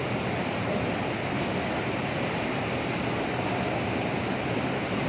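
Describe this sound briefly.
Steady rushing of a swollen, muddy river in flood, a dense even noise that does not change.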